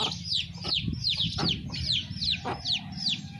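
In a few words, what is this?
bird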